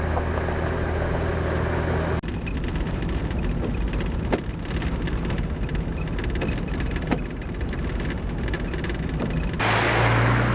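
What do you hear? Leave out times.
A 4WD driving on a gravel road: the engine runs steadily under the rumble of tyres on gravel.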